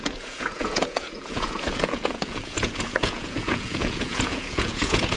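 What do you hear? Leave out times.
Mountain bike clattering over rocks on a bumpy, technical descent: a dense, uneven run of knocks and rattles from the tyres, chain and frame hitting the rough ground.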